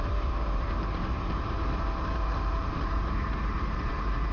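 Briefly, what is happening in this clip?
Motorcycle running at road speed, with heavy wind rush and road rumble on the bike-mounted microphone; the engine note shifts a little now and then.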